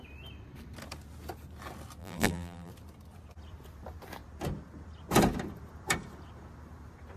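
A Ford Mustang's door and hood latch being worked: a few clicks, a knock about two and a half seconds in, then the loudest clunk about five and a half seconds in as the hood is released, and a further click, over a low steady rumble.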